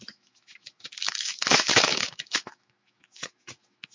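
Foil trading-card pack being torn open and crinkled: a dense rustle starting about a second in and lasting over a second. Short light clicks of cards being handled come before and after it.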